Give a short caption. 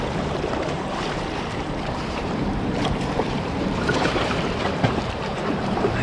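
Surf washing against the rocks of a jetty, with wind buffeting the microphone, and a few brief knocks along the way.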